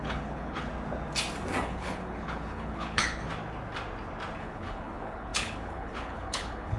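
Mukbang eating sounds: slurping and chewing linguine in scampi sauce, with about half a dozen short, sharp smacks and clicks of mouth and utensils.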